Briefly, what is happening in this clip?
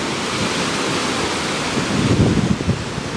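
Ocean surf breaking and washing up the shore, a steady rush of foaming water.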